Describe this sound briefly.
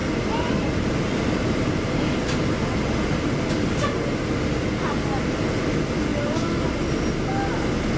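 Inside a NABI 416.15 transit bus under way: steady engine and road noise.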